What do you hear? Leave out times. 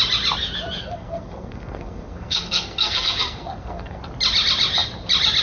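Repeated harsh, hissing screech calls, which the uploader takes to be a juvenile little owl's. They come in runs of several short calls.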